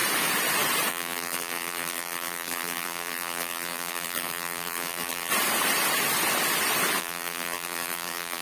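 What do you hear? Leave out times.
Small waterfall: thin streams of water falling over a rocky bank and splashing onto rock and into white water below. A steady, hissing rush with little low rumble.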